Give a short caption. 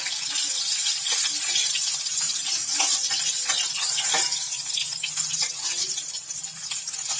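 Bata fish sizzling in hot mustard oil in a kadai, with a metal spatula scraping and knocking against the pan a few times as the fried fish are lifted out.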